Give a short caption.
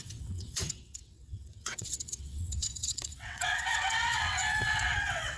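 A rooster crows several times, each crow a long wavering call, with a few sharp clicks in between.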